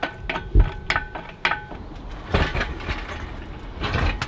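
Chain hoist ratcheting and its chain clinking while it lowers a hanging engine, with a run of sharp metallic clicks in the first two seconds, then two louder rattling bursts about two and a half and four seconds in.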